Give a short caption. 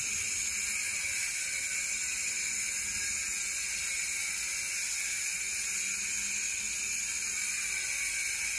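Hand-held angle grinder with a diamond blade cutting concrete: a loud, steady, high-pitched grinding noise that holds an even level.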